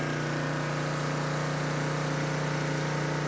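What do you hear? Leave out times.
Small gasoline engine of a pressure washer running steadily.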